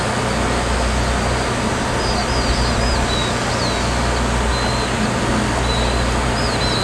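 Small birds giving little runs of short, high chirps several times over a steady outdoor rushing noise with a low rumble.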